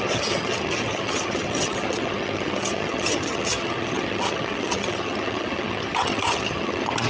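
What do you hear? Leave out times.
A knife cutting through a crisp grilled brown-bread sandwich on a plastic cutting board.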